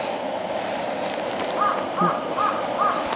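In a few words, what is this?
crow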